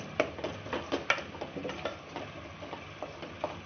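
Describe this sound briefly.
Wooden spatula stirring mutton in a thick tomato masala in an aluminium pressure-cooker pot, scraping and knocking against the metal in an uneven rhythm, over a faint sizzle of the masala frying.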